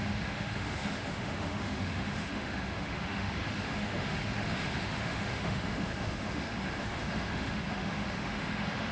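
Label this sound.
freight train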